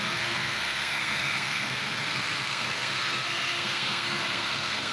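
Steady rushing noise of a construction site with a faint low hum underneath. It runs evenly, with no distinct knocks or strokes.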